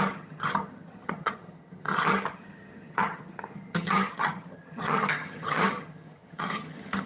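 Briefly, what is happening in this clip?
Kitchen knife slicing a red onion on a cutting board.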